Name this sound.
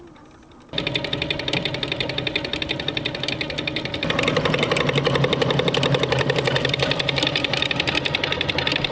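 machine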